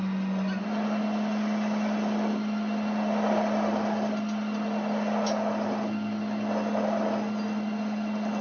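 Metal lathe running as its cutting tool turns down a metal shaft: a steady motor hum with swells of cutting noise every second or two.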